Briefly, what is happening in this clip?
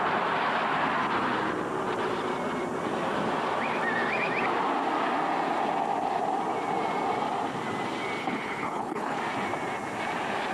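Steady, dense outdoor background din picked up by an old camcorder microphone.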